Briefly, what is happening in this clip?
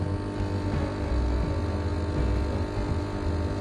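Arissto Happy Maker 2.0 capsule coffee machine running its pump while it dispenses a thin stream into the cup: a steady buzzing hum with an uneven low pulsing underneath.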